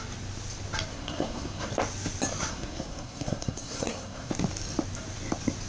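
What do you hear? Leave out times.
Serrated knife and fork clicking and scraping on a ceramic plate while cutting a pastry, with faint chewing.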